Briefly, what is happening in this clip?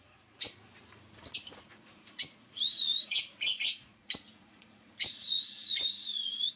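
Peach-faced lovebirds chirping: many short, shrill calls, some in quick chattering runs.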